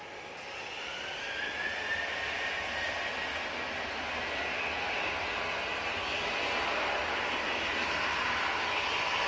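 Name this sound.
jet airliner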